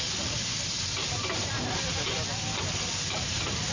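Bean sprouts and greens sizzling in hot oil in a large, shallow wok, with a metal spatula scraping and knocking against the pan several times as they are stirred.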